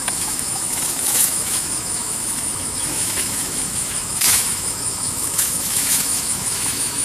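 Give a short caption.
Steady high-pitched insect chirring, with scattered rustles and light knocks, the sharpest a little before the two-thirds mark.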